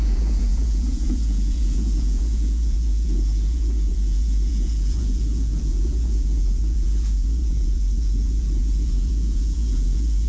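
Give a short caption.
Heritage train running along the line, heard from on board: a loud, steady low rumble.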